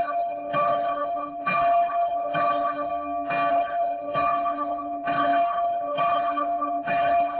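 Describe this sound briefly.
A swinging bronze church bell rung close up in its wooden belfry frame.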